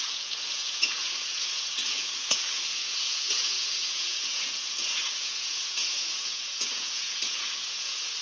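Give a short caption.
Diced potatoes with green chillies and tomato sizzling in hot oil in a metal kadhai while they are pan-roasted, stirred with a metal spatula that now and then scrapes and clicks against the pan.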